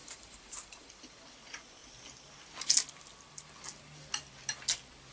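A man chewing a mouthful of navy-style macaroni (pasta with minced meat), close to the microphone. A few short, sharp wet mouth smacks and clicks are scattered through it.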